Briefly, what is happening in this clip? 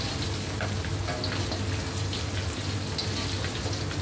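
Breaded squid rings deep-frying in hot oil in a wok.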